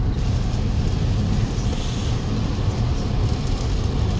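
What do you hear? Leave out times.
Road noise inside the cabin of a fifth-generation Toyota Prius hybrid at about 100 km/h on a wet highway.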